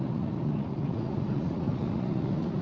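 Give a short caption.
Jet airliner cabin noise heard at a window seat: a loud, steady, deep rumble of engines and airflow in flight.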